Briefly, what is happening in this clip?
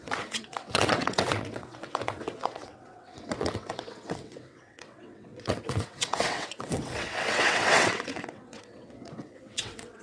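Plastic rice packets crinkling as they are handled, in several separate bursts of rustling with quieter gaps between them.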